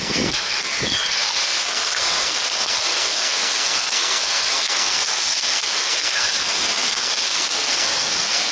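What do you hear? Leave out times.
A seabird colony on sea cliffs, many birds calling at once in a continuous din, with water slapping and splashing against the kayak and paddle.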